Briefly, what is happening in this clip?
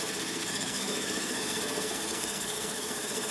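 Electric coffee mill running steadily as it grinds roasted coffee beans, the motor and grinding burrs making an even mechanical whir.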